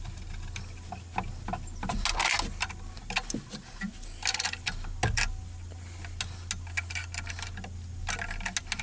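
Metal-on-metal clicks and clinks from a wrench and small steel parts as the cross-slide feed screw is fitted on a lathe saddle, in irregular clusters with the loudest clinks a little over one and a half seconds in and about four and a half seconds in. A steady low hum runs underneath.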